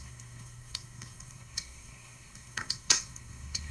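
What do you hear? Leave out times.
Small irregular clicks and taps of a screwdriver working the screws on the metal top cover of a Samsung hard disk drive.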